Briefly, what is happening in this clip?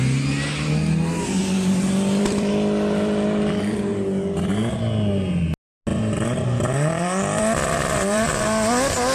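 Cars' engines revving hard as they pass, the pitch rising and falling.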